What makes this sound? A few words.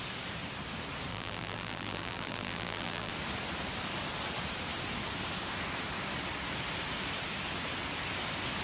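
stream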